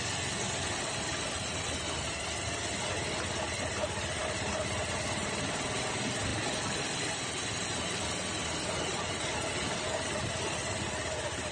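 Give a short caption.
Off-road vehicle's engine running steadily as it drives along a bumpy dirt track, heard from on board.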